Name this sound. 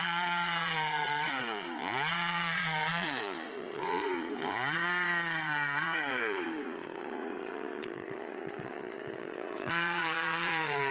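chainsaw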